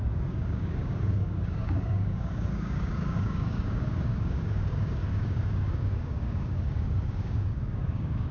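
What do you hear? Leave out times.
Road traffic of motor scooters and cars passing close on a busy street, heard as a steady, dense low rumble.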